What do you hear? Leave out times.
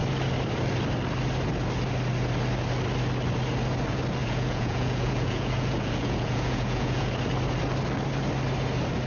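Light bush plane's engine and propeller, a Just Aircraft SuperSTOL XL, droning steadily in cruise flight at one even pitch, with rushing airflow noise, heard from on board.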